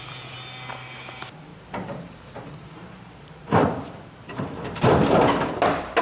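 Skateboard on a rough, coarse street: a few sharp knocks of the board on the pavement, then a loud rush of the wheels rolling over gravelly asphalt with quick clicks, about four and a half seconds in. A steady hum with held tones cuts off just before one and a half seconds in.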